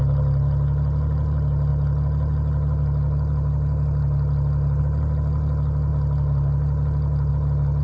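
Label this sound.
car engine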